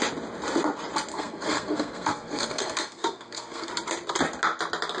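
Scissors cutting around a thin plastic 2-liter pop bottle: an irregular run of sharp snips and crackles of the plastic as the bottle is turned, stopping near the end.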